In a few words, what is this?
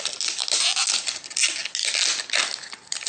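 plastic film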